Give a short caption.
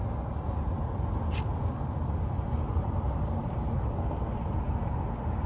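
Wind rushing in through an open car window at highway speed, buffeting the microphone over the tyre and road noise.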